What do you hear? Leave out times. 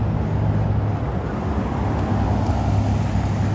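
Peterbilt 520 front-loader garbage truck's diesel engine running steadily.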